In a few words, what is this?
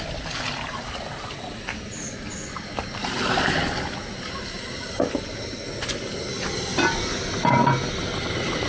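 running water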